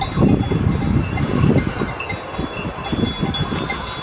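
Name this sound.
goat bells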